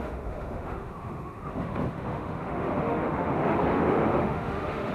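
Wind rushing over the camera microphone, with the rumble of mountain-bike tyres rolling on a gravel dirt road.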